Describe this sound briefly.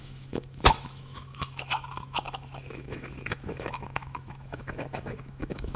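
Fingers handling, tapping and scratching a small plastic container held right against a condenser microphone: a long run of irregular close-up clicks and crackles over a steady low hum.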